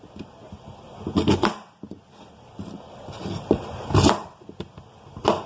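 A kitchen knife chopping peeled cassava on a plastic cutting board: three sharp knocks of the blade striking the board, spaced a second or two apart. A short scrape of cutting comes before the first two.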